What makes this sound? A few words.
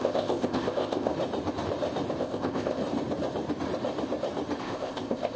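train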